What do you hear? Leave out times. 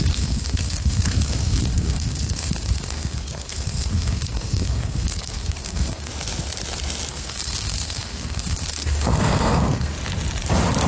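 Meat sizzling on a wire-mesh grill over a wood and charcoal fire, the fire crackling with frequent sharp pops.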